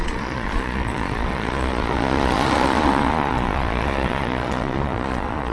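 A car driving past on the road: its tyre and engine noise swells to a peak about two and a half seconds in, then fades slowly.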